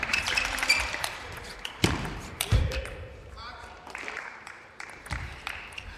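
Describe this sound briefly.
Table tennis rallies: quick, sharp clicks of a celluloid ball striking rubber bats and the table, with crowd applause and voices in a large hall between points.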